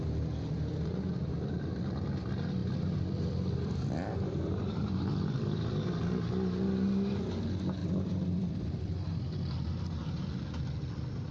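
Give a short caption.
Race-prepared hillclimb cars, among them an E36 BMW 3 Series, driving slowly past one after another, their engines running loud at low revs with the pitch rising and falling as they pull away.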